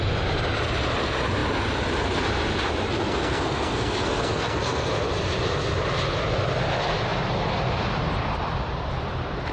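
Twin-engined Boeing 737-800 business jet on final approach, its CFM56-7 turbofans running at approach power: a steady rushing jet noise with a faint high whine, easing off slightly over the last few seconds.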